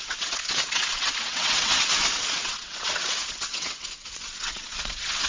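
Footsteps crunching and crackling through a thick layer of dry fallen leaves, heaviest about one and a half seconds in.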